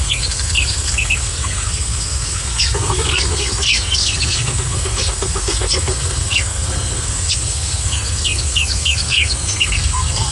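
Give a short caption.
Night-time wildlife chorus in the bush: many short, falling chirps repeating rapidly.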